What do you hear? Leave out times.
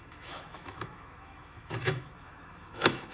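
Chef's knife chopping the nails off raw chicken feet on a plastic cutting board.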